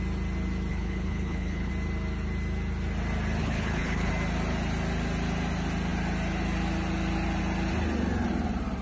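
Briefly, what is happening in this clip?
A Bajaj M portable petrol generator runs steadily.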